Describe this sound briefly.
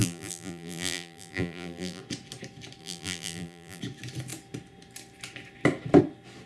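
Plastic shrink wrap on a cardboard card box crinkling and tearing as it is cut with scissors and peeled away.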